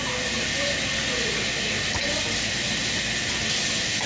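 A steady, even hiss at a constant level.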